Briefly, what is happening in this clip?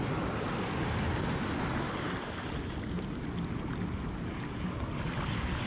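Ocean surf: small waves breaking and swash rushing up and back over wet sand, the hiss swelling and easing as each wave comes in.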